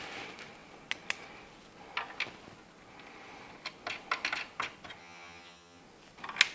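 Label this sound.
metal brackets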